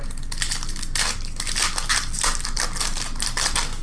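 Foil wrapper of an Upper Deck hockey card pack being torn open and crinkled by hand: a quick run of crackling rips for about three seconds.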